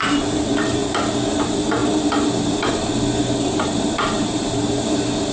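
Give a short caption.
Light clinks and taps of a stainless steel plate being handled while batter is dabbed onto bread by hand.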